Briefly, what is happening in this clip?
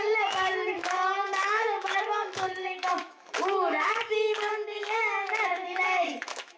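Children singing into microphones, their voices holding long notes, with hands clapping in a steady rhythm to keep time.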